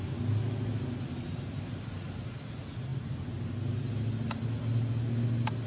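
A steady low motor rumble, swelling a little partway through, with a faint high chirp repeating about every two-thirds of a second and two sharp clicks about a second apart near the end.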